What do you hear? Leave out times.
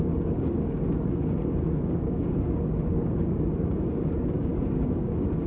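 Steady cabin drone of an Airbus A320-family jet airliner in flight: engine and airflow noise heard inside the passenger cabin, a low rushing noise with a steady hum in it.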